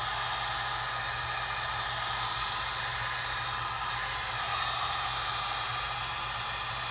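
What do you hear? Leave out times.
Heat gun running steadily, its fan blowing a constant rush of hot air over wet epoxy and alcohol ink to make the ink spread and blend.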